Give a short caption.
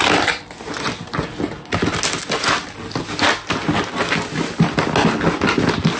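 Cardboard shipping box and its packaging being pried and torn open by hand: irregular crinkling and rustling.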